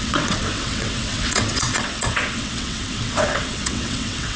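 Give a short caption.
Small metal parts clicking and tapping irregularly as hands fit screws and nuts to a chrome motorcycle passing-light bracket.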